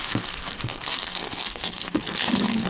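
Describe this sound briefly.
Foil wrapper of a baseball card pack crinkling as it is torn open and handled: an irregular run of crackles.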